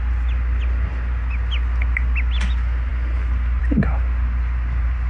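Newly hatched ducklings peeping: scattered short, high, rising peeps, over a low steady hum. A sharp click a little past one and a half seconds in and a brief low sound about three and a half seconds in.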